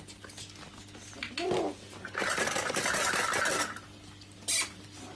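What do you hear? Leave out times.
Smooth Brussels Griffon puppies scuffling on a fabric pad.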